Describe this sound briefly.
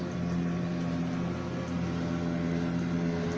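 Cat purring.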